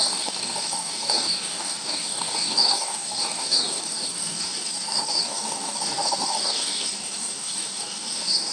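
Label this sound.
insects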